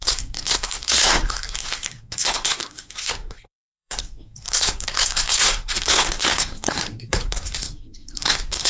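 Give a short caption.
Metallic foil trading-card pack wrappers crinkling and tearing as they are opened by hand, in irregular bursts with two brief gaps.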